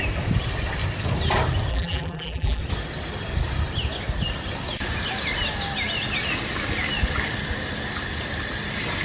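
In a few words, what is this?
running water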